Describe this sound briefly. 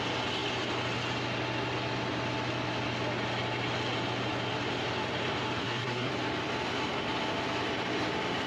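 Arctic Cat ATV's engine running as the machine is ridden, a steady drone with a rushing noise over it.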